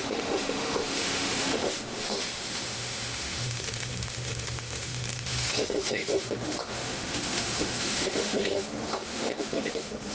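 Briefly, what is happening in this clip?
Shrimp egg fried rice sizzling and hissing in a hot wok as it is stir-fried.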